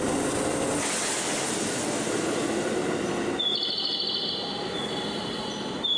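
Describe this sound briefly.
JR West 207 series electric train pulling away.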